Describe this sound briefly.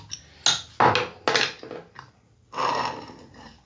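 Piston pin of an IZh Jupiter 3 engine being driven out of the piston with a hammer and drift.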